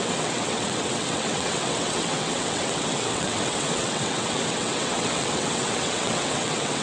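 River floodwater rushing past a concrete barrage and churning into whitewater, a steady, even rush of water.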